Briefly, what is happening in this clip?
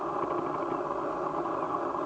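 A steady mechanical drone, like an engine running at constant speed, even and unchanging throughout.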